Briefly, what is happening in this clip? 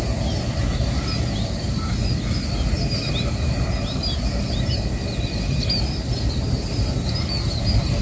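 Small birds chirping, many short high calls scattered all through, over a steady low outdoor rumble.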